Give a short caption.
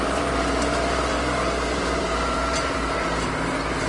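New Holland 6510 4×4 tractor's diesel engine running steadily under load as it pulls a two-bottom mouldboard plough through straw-covered soil: a fierce sound, with the engine not bogging down.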